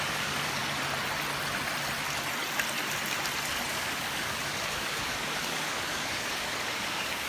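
Steady rush of running water, with a faint low hum underneath that stops about five and a half seconds in.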